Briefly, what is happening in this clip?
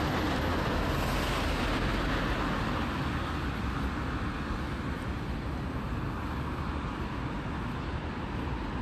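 Road traffic going by.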